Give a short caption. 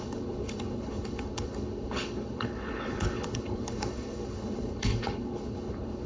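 Plastic LEGO Technic pieces clicking and tapping faintly as they are handled and pressed together.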